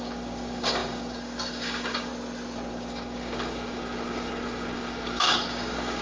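Kitchen handling sounds over a steady low hum: a soft knock about half a second in and a single sharp clack near the end.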